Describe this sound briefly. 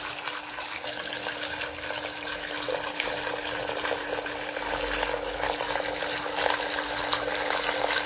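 Water from a tiered cement tabletop fountain trickling and splashing as it spills from pot to pot into the basins below, with a steady low hum underneath.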